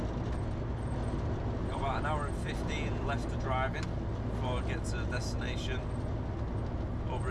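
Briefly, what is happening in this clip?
Steady engine drone and road and wind noise heard inside the cab of an HGV lorry cruising at motorway speed.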